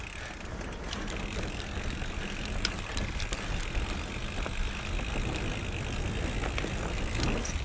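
Mountain bike riding fast down a dirt forest singletrack: a continuous rumble of knobbly tyres on the trail and the bike rattling, with wind noise, and one sharp knock near the end.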